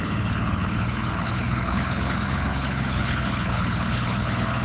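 Tiger I tank's Maybach V12 petrol engine running steadily as the tank drives on its tracks: a low, even rumble with a faint steady whine above it.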